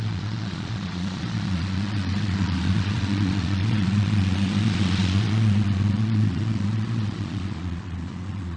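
Low rumble of a motor vehicle, growing louder to a peak about five seconds in and then easing off.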